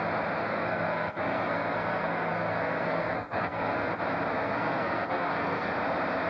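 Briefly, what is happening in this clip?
British Rail Class 60 diesel locomotive's eight-cylinder Mirrlees engine running steadily as it hauls a train of tank wagons slowly past, with a low hum under a steady noise.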